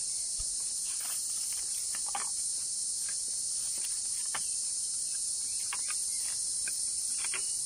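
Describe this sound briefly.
Steady, high-pitched chorus of forest insects, with faint scattered ticks and small knocks from sticks and cord being handled.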